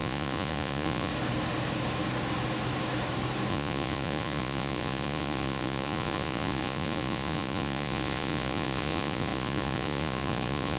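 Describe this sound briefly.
Steady running noise heard from inside a diesel limited-express train travelling along the line: an even drone of engine and rolling noise.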